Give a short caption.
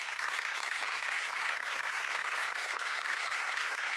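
Audience applause for a curtain call.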